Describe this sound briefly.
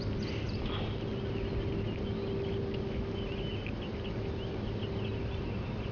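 Spinning reel being cranked to retrieve a cast spinner lure, giving a light, irregular ticking over a steady low hum.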